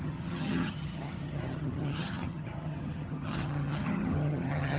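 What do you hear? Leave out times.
Motocross bike engines revving hard and backing off over and over.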